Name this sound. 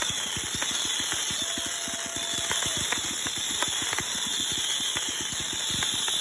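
fireworks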